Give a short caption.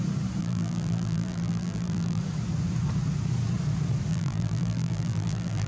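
A steady, loud low engine hum, like a motor vehicle idling, with a few faint ticks over it.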